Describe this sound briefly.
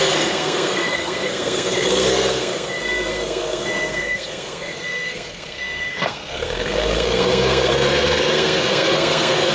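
Mahindra SX90 backhoe loader's diesel engine running under load as it pushes sand.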